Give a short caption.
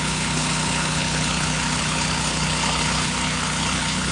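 Gas-engine pressure washer running steadily under load, its small engine humming evenly beneath the hiss of the water jet spraying the vehicle's underside.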